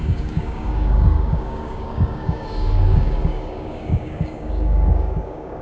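Dark ambient horror score: a deep, slow throbbing pulse that swells about every two seconds under a sustained droning chord, with scattered soft low knocks.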